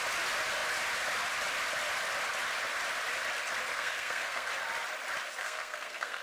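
Large audience applauding, a dense steady clapping that thins out near the end into scattered separate claps.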